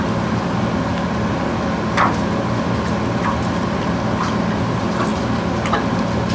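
Australian Shepherd puppy lapping at water in a plastic bowl: a handful of short, irregular wet clicks over a steady low hum, the most distinct about two seconds in. The dog cannot drink properly, a throat problem her owner is seeking surgery for.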